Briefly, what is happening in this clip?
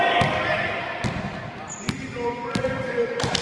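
A basketball dribbled on a sports hall floor, a series of irregular bounces, under children's voices and laughter.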